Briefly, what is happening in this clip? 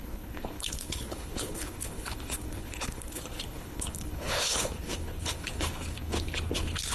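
A person chewing food close to the microphone: faint, repeated small crunches and mouth clicks.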